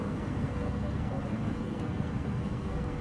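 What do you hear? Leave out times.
Steady street and vehicle noise, with an engine running, and faint indistinct voices in the background.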